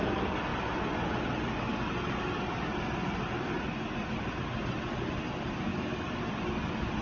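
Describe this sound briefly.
New Holland CRDi diesel tractor engine running.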